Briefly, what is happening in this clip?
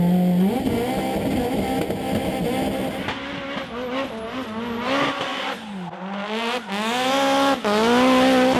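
Drift Lada's swapped Nissan SR20 four-cylinder engine revving hard, its pitch rising and falling again and again as the car slides, with tyres squealing.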